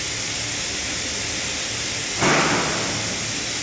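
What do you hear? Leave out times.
A 5-ton fully hydraulic closed-die forging hammer striking.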